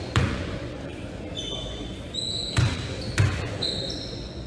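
Basketball bounced on a hardwood gym floor three times, a deep thump each, as a player dribbles at the free-throw line before shooting. Short high squeaks of sneakers on the floor come in between.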